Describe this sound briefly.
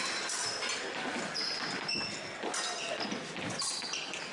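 Fencing footwork on a gym floor: sneakers squeaking and feet thumping as the fencers advance, retreat and lunge, with many sharp clicks and knocks throughout.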